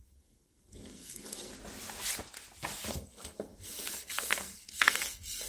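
Paper rustling and crackling as a thin crossword magazine is folded back on itself. It starts about half a second in and goes on as a string of crinkles, the sharpest near the end.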